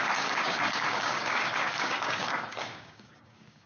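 Audience applauding, the clapping dying away about three seconds in.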